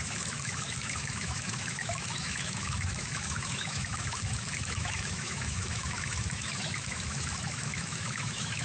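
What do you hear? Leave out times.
Small stream running over rocks.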